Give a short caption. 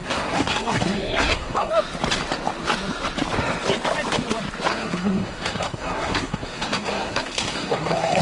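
Footsteps crunching and scuffing in snow on a steep climb, with the heavy, voiced breathing of an exhausted runner close to the microphone.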